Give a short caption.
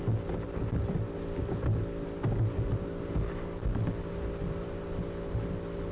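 Loud, steady electrical hum with several even tones and a thin high whine above it.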